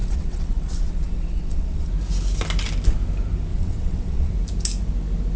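Steady low background hum, with a few faint clicks and taps from a metal pen and a piece of cardboard being handled and set down on a workbench.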